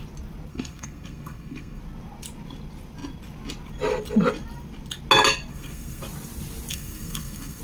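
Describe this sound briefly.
Close-miked chewing and wet mouth clicks and smacks of eating boiled kailan with sambal.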